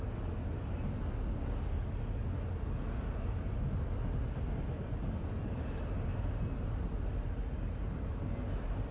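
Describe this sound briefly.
Norfolk Southern freight train approaching and passing.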